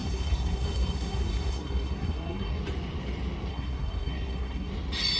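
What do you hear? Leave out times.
Union Pacific manifest freight train's tank cars and covered hoppers rolling past, with a steady low rumble of steel wheels on rail. Short high-pitched wheel squeals come and go several times.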